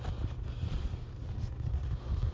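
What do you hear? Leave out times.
Rustling and handling noise as neckties are taken out of their packaging and hung on a tie hanger, with scattered clicks and knocks.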